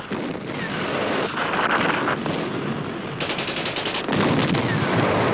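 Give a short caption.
Machine-gun fire over dense battle noise.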